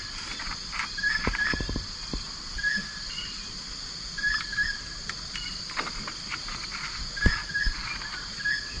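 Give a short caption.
Outdoor creekside ambience.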